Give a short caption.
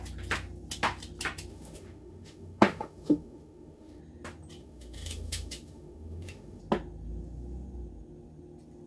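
Small kitchen knife peeling and cutting apple quarters by hand: quiet scraping and cutting clicks.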